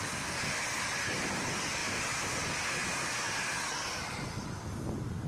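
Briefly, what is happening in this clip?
LNER Class 801 Azuma electric multiple unit passing close at high speed.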